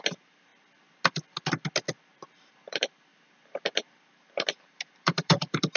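Computer keyboard keys and mouse clicks in irregular runs, with the densest run of quick keystrokes near the end.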